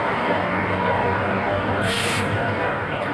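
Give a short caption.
GM GT22CW-2 diesel locomotive's 12-cylinder two-stroke EMD engine working as it pulls a passenger train past.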